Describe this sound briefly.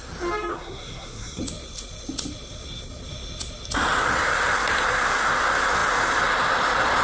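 A few light clicks and taps.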